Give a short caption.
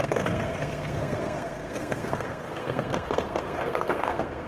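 Skateboard wheels rolling on concrete, with sharp clacks of the board popping and landing. Several clips are cut together, so the rolling stops and restarts abruptly a few times.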